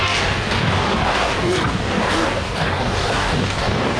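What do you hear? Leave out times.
Dragon boat paddling.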